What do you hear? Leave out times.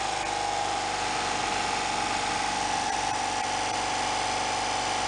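Rover SD1's 3.5-litre Rover V8 idling with a rocker cover off, its valvegear exposed.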